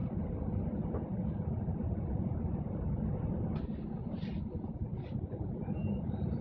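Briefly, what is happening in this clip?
Double-decker bus's engine running as the bus drives, heard from on board over the road noise.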